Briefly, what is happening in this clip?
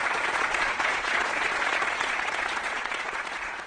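Audience applauding.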